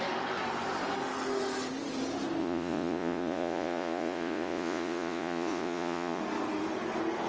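Dirt track pro class race trucks running hard around the oval, several engines at once, their pitches falling and rising as they go through the turns.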